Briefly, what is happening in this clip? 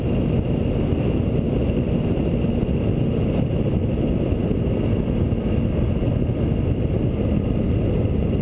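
Wind rushing over a camera mounted under the wing of a radio-controlled T-28 Trojan model plane in flight.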